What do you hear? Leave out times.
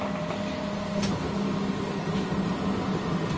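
Streetcar running, heard from inside the car.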